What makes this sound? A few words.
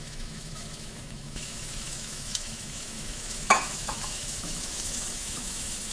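frying fish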